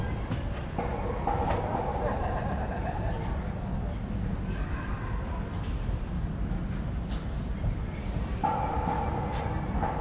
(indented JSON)
{
  "title": "berlin, gropiushaus",
  "date": "2011-08-03 17:40:00",
  "description": "soundscape within half circle of gropiushaus",
  "latitude": "52.43",
  "longitude": "13.47",
  "altitude": "47",
  "timezone": "Europe/Berlin"
}